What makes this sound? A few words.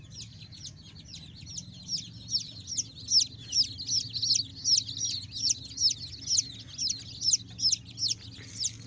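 chick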